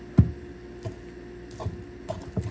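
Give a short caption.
Kitchen utensils and cookware being handled: irregular knocks and clatters.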